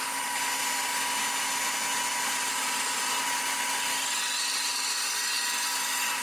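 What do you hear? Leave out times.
Wood lathe running with a steady hum while a hand-held gouge cuts a spinning wooden spindle, a rough shaving hiss.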